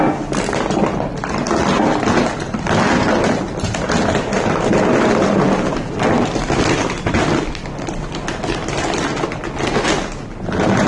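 A clear plastic packaging bag rustling and crinkling in irregular bursts as hands open and spread it, with the steel saddle-stay tubes inside shifting in it.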